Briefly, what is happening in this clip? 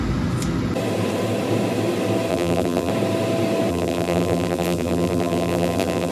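A steady whirring machine hum with a hiss, with a few faint clicks.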